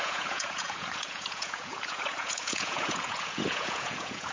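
Steady trickling water on a wet rocky shore, with scattered sharp clicks and taps and a soft thump a little before three and a half seconds in as a fish is worked free of a nylon gill net on the rock.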